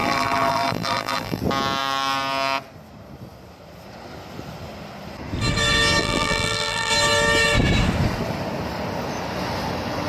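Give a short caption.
Bus air horns sounding.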